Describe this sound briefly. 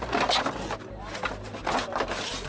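Trunk lining and rubber trunk mat of a car being handled and pulled back: a series of short rustles and scrapes with a few sharper knocks.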